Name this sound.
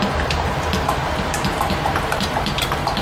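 pouring oil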